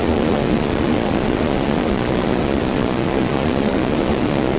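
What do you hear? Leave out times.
Whitewater rapids of a rocky river rushing over boulders: a steady, even rush of water.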